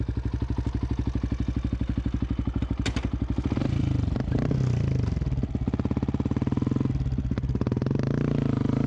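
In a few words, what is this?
motorcycle engine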